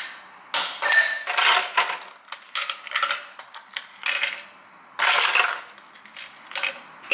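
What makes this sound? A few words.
ice and soda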